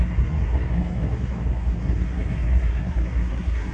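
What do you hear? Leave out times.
Miami Metrorail car running on its elevated track: a steady low rumble with a faint whine that falls in pitch as the train slows into a station.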